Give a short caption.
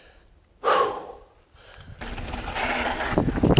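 Mountain bike rolling fast down a loose dirt trail, its tyres and frame giving a rough rushing noise, with the rider breathing hard.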